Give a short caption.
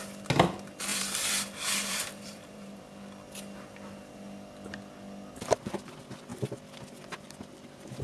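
Plastic cling film rustling and crinkling over a metal tray of dough as the tray is handled.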